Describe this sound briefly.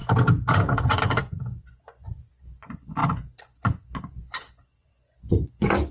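Handling noise.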